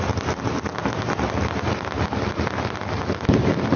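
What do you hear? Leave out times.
Fireworks display: a dense, unbroken barrage of launches, bursts and crackling.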